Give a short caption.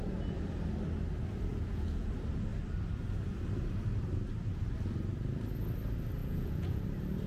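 Steady rumble of city road traffic, cars and motorcycles running along the street.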